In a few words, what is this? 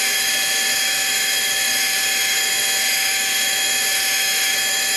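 valve refacer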